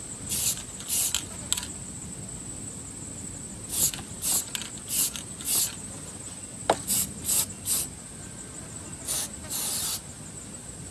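Aerosol spray-paint can hissing faintly in about a dozen short bursts, several clustered at a time, over a steady thin high-pitched whine.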